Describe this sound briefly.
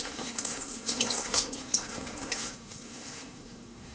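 Kitchen tap water running as a head of cabbage is rinsed, amid scattered light clicks and knocks.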